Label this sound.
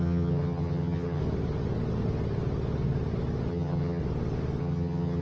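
boat engine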